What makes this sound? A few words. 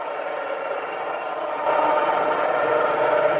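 crowd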